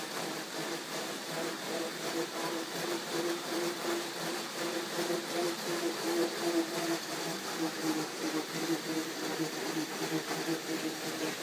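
A dog treadmill running under a pit bull: a steady mechanical whir with a low hum, the loudness pulsing quickly throughout.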